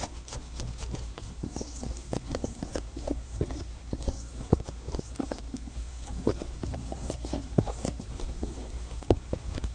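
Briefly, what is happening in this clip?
Fingertips rubbing, pressing and squeezing the silicone ear of a binaural microphone, heard right at the mic as dense, irregular scratchy crackles and soft taps over a steady low rumble.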